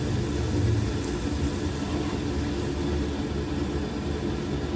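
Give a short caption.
Puris deep-frying in a small pan of hot oil: a steady sizzle over a low, even hum.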